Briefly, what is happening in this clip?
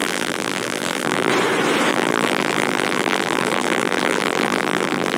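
Steady drone of a ferry under way, heard from the open deck: engine hum mixed with wind and rushing water.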